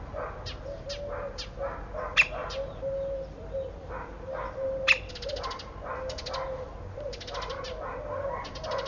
Επαρ.Οδ. Φιλώτας - Άρνισσα, Αντίγονος 530 70, Ελλάδα - Birds
Record by: Alexandros Hadjitimotheou